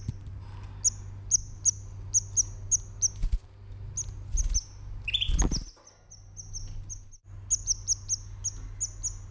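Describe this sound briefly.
A canary giving short, high chirps again and again, often in quick runs of several, over a steady low hum.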